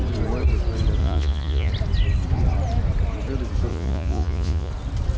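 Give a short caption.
Indistinct voices talking over a steady low rumble, with the soft hoofbeats of a horse working on a sand arena and birds chirping now and then.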